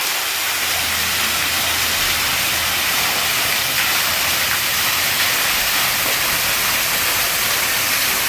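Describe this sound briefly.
Small, thin waterfall splashing steadily into a shallow rock pool: an even, unbroken hiss of falling water.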